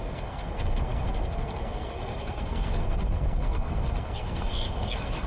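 Short scratchy strokes of a scuffer rubbing a bicycle inner tube, roughing up the rubber around snakebite (pinch-flat) holes so a patch will stick. Near the end a quick run of high, falling chirps cuts in over a low rumble.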